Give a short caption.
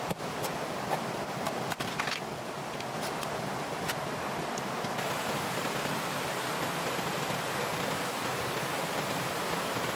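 Steady rush of a forest stream.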